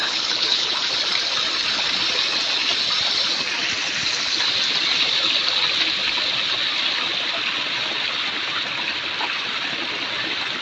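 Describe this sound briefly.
Steady rushing hiss, like running water, even and unbroken throughout.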